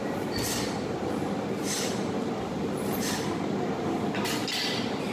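Four short swishes of kobudo weapons and a karate uniform moving through the air, about every second and a half, the last near the end the loudest. A steady fan-like room hum lies underneath.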